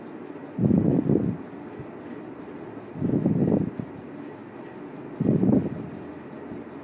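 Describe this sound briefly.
A thick, mashed mixture of jackfruit and chicken being stirred in an aluminium pan with a steel spoon.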